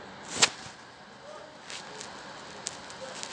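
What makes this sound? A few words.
knock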